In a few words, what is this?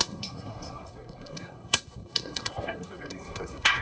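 rifle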